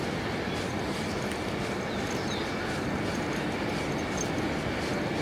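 Footsteps on a paved road at a steady walking pace, over a steady background rumble of city traffic.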